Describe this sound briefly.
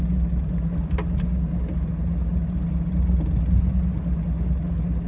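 Boat engine running steadily, a constant low hum.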